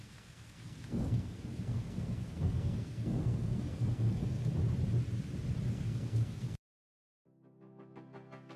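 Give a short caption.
Thunderstorm.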